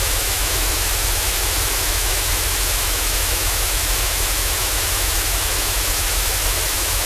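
Loud, steady static hiss spread evenly across all pitches, with a low hum underneath and no change.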